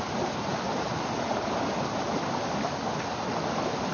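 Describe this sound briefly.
Steady rushing of a small stream's water flowing past the bank, with no separate splashes or knocks.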